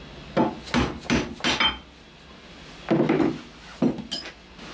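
Hammer blows on a steel shaft used as a drift, knocking the old oil seal out of the water pump housing. A quick run of about five sharp knocks, then a short clatter and two more knocks a second or so later.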